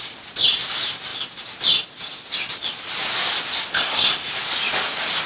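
A bird chirping: a few short, high chirps a second or two apart, over a steady background hiss.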